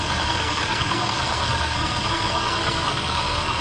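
Drill press running steadily as a dowel-cutting bit bores into a wooden board, cutting out a dowel.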